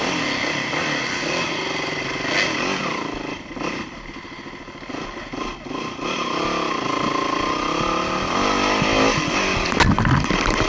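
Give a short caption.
Off-road dirt bike engine running, its pitch rising and falling with the throttle while riding single-track trail.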